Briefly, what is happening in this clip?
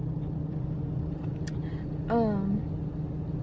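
Car idling while it warms up in the cold, heard from inside the cabin as a steady low hum.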